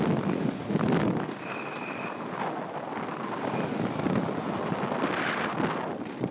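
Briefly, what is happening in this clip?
Cyclone wooden roller coaster train rumbling and rattling along its track at speed, heard from on board.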